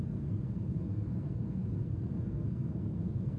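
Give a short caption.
Steady cabin drone of a Boeing 777-300ER in flight: the hum of its GE90-115B engines and the rush of air past the fuselage, heaviest in the low range and unchanging throughout.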